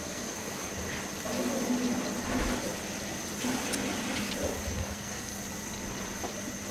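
Fish gravy simmering in a pan while a slotted spatula turns fried koi (climbing perch) in it, with two short stretches of soft sloshing and scraping.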